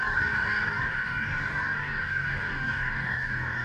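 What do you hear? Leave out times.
V8 engine of a modified stock car running hard at racing speed, heard from a hood-mounted camera beside its open air cleaner, with wind noise.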